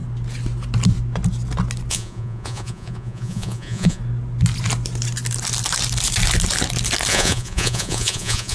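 Trading cards being handled on a table, with a few sharp taps, then a foil card-pack wrapper crinkling and tearing from about six to seven and a half seconds in.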